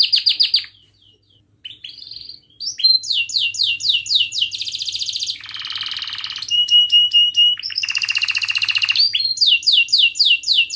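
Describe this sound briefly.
Domestic canary singing in long phrases of rapid repeated chirps and rolling trills, pausing briefly a few times.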